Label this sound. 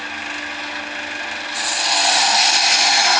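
wood lathe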